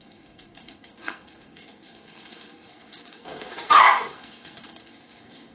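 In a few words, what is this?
dog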